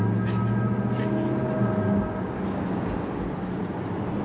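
Engine running steadily: a low hum with a few steady higher tones that drop away about two seconds in.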